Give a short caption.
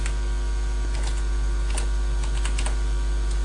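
Typing on a computer keyboard.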